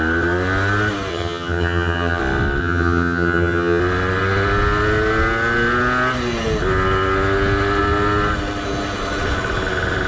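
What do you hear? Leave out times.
Tuned 70cc two-stroke engine of a Zündapp moped under way, its pitch climbing and falling back again and again as it revs up through the gears, with short breaks where it drops. A steady high whine rides over it and cuts out at those breaks.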